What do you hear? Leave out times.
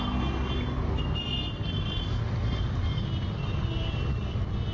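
A procession of motorcycles and trikes riding past at low speed, one after another, their engines giving a steady low rumble.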